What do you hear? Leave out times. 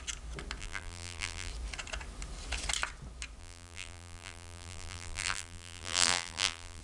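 Handling noise from gloved hands working on an opened vintage hair clipper's plastic housing and power cord: irregular clicks, taps and rustles, over a steady low hum.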